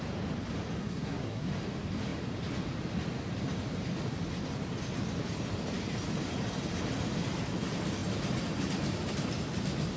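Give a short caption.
Freight cars of a mixed manifest train rolling past at close range: steel wheels rumbling steadily and clicking over the rails as gondolas and covered hoppers go by.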